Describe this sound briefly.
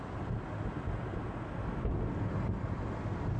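Aerial fireworks shells bursting: a dense run of booms and crackles that overlap into continuous noise, with many sharper bangs standing out.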